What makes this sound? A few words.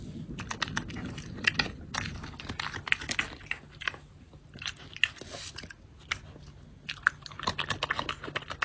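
badger chewing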